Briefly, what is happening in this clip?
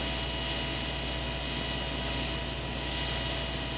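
A steady, unchanging hum with faint hiss and several constant tones, with no distinct events.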